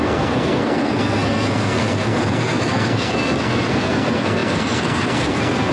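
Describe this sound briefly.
Freight train cars loaded with trailers and containers rolling steadily past: continuous, loud noise of steel wheels on the rails.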